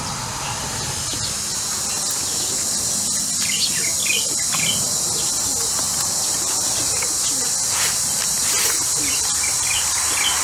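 Steady high-pitched drone of insects, with a few short chirps and the soft clicks of chewing close by.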